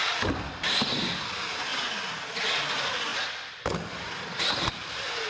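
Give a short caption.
Radio-controlled monster truck driving and jumping on a concrete floor: its motor revs up and down over tyre noise.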